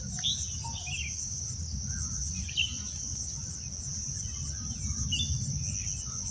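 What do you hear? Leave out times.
A steady, high, rapidly pulsing insect chorus.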